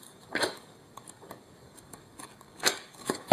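Paper pages of a thick printed plans booklet being flipped and handled. There are short rustles a little under half a second in and several more in quick succession near the end.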